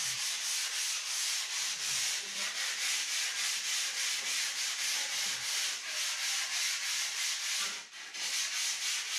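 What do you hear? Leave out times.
Hand sanding the edge of pink foam insulation board with a sanding block, shaping a 45-degree bevel.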